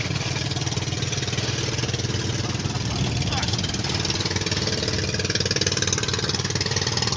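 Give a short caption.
Small outrigger fishing boat's engine running steadily at idle.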